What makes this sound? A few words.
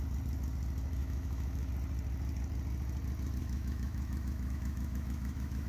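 motorcycle engine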